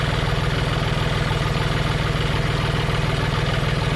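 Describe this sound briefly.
John Deere 5050D tractor's three-cylinder diesel engine idling steadily.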